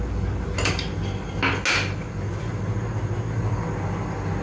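Small glass bowls clinking against a stainless steel pan as chopped ingredients are tipped in: three short clinks, the loudest about two seconds in.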